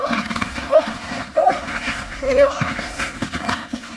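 A chicken clucking: about five short calls that rise and fall in pitch, spaced irregularly, over light rustling and clicks.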